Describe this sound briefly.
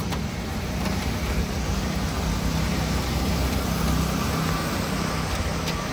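Steady road traffic noise: a continuous low rumble of vehicle engines going by on the street.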